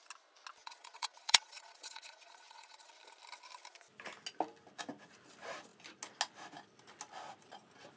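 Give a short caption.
Small wooden parts and a wooden jig being handled: scattered light clicks and knocks of wood on wood.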